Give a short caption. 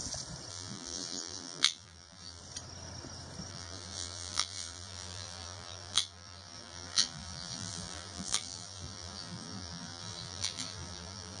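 Hoof-trimming tools cutting a horse's front hoof.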